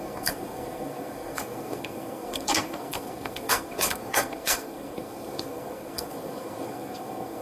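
A person clapping his hands: a short burst of sharp claps around the middle, the last four in quick succession about three a second.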